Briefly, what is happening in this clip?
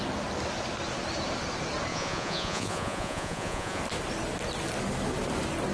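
Outdoor background noise with a few faint bird chirps.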